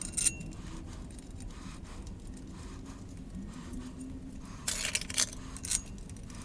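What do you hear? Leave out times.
Steel flywheel bolts clinking and jingling in a small metal dish as they are picked out by hand.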